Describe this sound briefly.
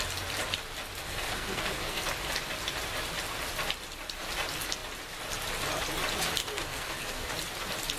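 Steady rain falling, with many close drops pattering and dripping off the edge of a corrugated roof.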